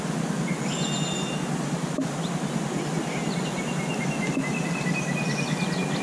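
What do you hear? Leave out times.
Birds chirping and trilling over steady outdoor background noise.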